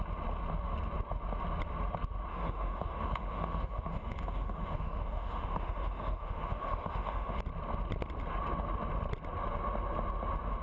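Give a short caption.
Steady wind and road rumble on a handlebar-mounted camera's microphone while riding a bicycle in city traffic.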